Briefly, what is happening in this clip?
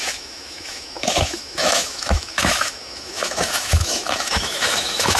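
Footsteps in sandals crunching through dry leaf litter, with rustles and light knocks as bamboo shoots are picked up and handled on a pile.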